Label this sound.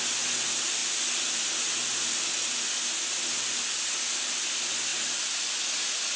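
noise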